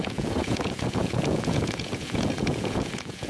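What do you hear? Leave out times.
Sudden heavy downpour: rain falling hard on the sea surface and the boat, with drops striking the camera, mixed with wind buffeting the microphone. The noise stays dense throughout, with two brief lulls.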